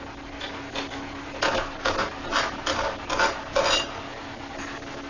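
Metal parts and tools clinking against each other as aluminum workpieces are handled at a milling-machine vise: a run of about seven sharp metallic clicks and taps, a few with a short ring, between about one and a half and three and a half seconds in, over a faint steady hum.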